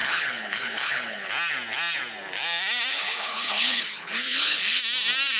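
Small two-stroke petrol engine of an FG Baja large-scale RC buggy, revved up and down in quick blips about twice a second. For the last three seconds it is held at high revs with a fast, warbling pitch.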